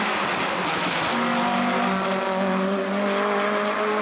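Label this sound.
race car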